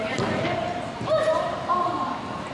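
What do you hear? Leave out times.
Indoor soccer match in a large echoing hall: a ball kicked and thudding a few times, sharp impacts standing out, with players and spectators shouting in between.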